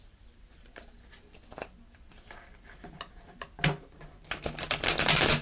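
Tarot cards handled and shuffled: scattered light card clicks and rustles, a sharp tap, then a loud rapid flutter of cards for about a second near the end.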